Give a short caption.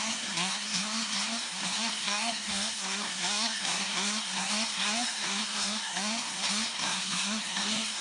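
Several chainsaws running at once, cutting logs.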